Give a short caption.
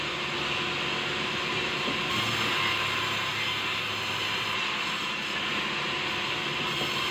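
Large band sawmill running and cutting lengthwise through a big log of soft timber: a loud, steady sawing noise of the blade in the wood, without a break.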